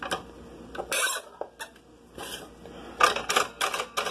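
Light clicks and short scrapes of a scroll saw's blade and clamp being handled as the blade is threaded through a drilled hole and clamped in, with the saw switched off. A quick run of clicks comes near the end.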